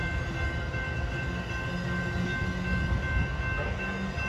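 Metra bilevel gallery passenger coaches rolling past, a steady low rumble of wheels on rail with thin steady high-pitched tones over it.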